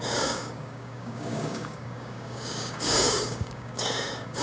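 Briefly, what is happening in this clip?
A man's faint, short breaths during a set of calf presses.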